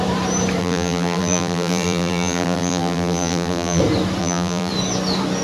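Small birds chirping in quick short calls, again and again, over a steady low hum, with one soft knock about three and a half seconds in.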